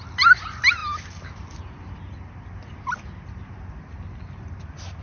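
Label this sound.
puppy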